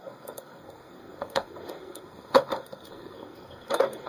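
A socket tool clicking and clinking against the spark plug as the 19 mm plug is spun out of a flooded concrete cut-off saw's engine: a handful of short, sharp metallic clicks, two of them in quick pairs.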